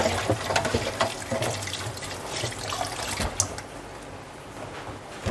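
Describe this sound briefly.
Tap water running into a sink as parboiled pork is rinsed clean, with scattered knocks and clatter.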